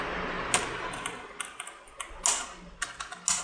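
Computer keyboard keystrokes: a handful of sharp, irregularly spaced key clicks over a faint background hiss.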